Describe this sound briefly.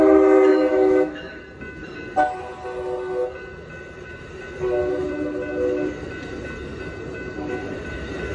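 Grade-crossing bells ring steadily while an Amtrak California San Joaquins push-pull passenger train sounds its horn.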